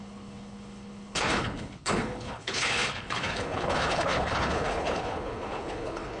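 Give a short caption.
A steady electrical hum with a few fixed tones.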